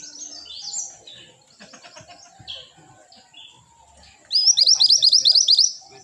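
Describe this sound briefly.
Minivet singing.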